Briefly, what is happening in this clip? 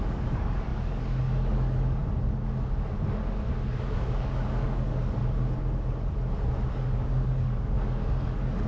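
Pontoon boat underway: its motor runs with a steady hum under broad wind and water noise.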